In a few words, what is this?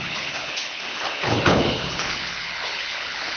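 radio static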